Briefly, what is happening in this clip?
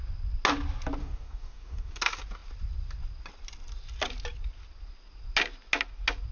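Machete chopping green bamboo.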